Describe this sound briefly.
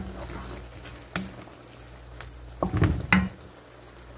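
Tomato and onion sauce simmering and sizzling in a frying pan.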